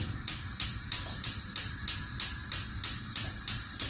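Gas stove's electric spark igniter clicking rapidly and evenly, about three clicks a second, over a low rumble.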